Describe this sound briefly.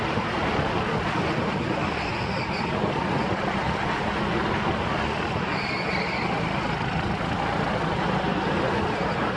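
Go-kart engine heard from on board the moving kart, running steadily at speed as a loud, even, noisy drone.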